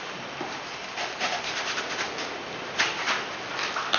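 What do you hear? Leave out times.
A small knife scraping the seeds and soft pith out of a halved, peeled long gourd: faint, quick scratchy strokes.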